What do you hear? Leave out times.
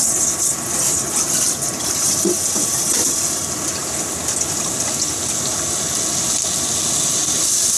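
Chicken pieces frying in a pan on high heat.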